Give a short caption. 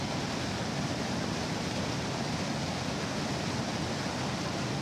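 Niagara Falls: the water pouring over the brink in a loud, steady, unbroken rush.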